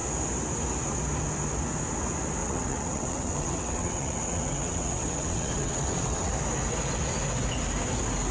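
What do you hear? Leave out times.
Steady high-pitched insect chorus over a constant rushing background noise with a low rumble.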